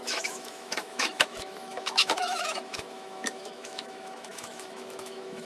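A small rubber squeegee wiped over the wet paint of a 1984 Corvette to dry it, scraping and squeaking in short strokes, loudest a little over one and a half seconds in. A steady low hum runs underneath.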